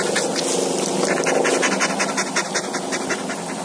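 Samoyed panting in quick, even breaths.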